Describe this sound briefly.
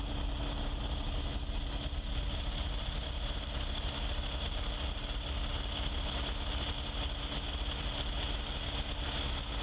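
Heavy diesel engine idling steadily close by: a constant low rumble with a steady high whine over it.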